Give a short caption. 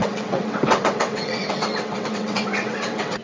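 Glued wooden strips being handled and pressed together on a plastic sheet.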